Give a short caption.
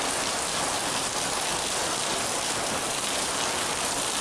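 Steady rain pouring down in a thunderstorm.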